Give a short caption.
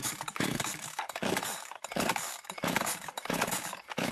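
Two-stroke chainsaw being pull-started over and over, the engine cranking in quick repeated strokes without catching and running. The run of pulls breaks off for a moment a few times: a saw with starting problems.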